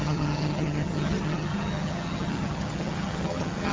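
Road traffic: a steady engine hum from passing vehicles, with faint voices underneath.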